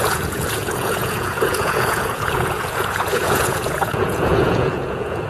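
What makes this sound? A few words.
wind and water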